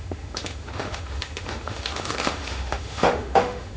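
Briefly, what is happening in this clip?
Plastic bag full of raw red rice crinkling as it is handled and set down.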